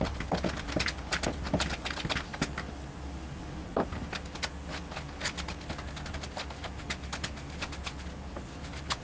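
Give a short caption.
Metal fork stirring flour, olive oil and water into a dough in a plastic bowl.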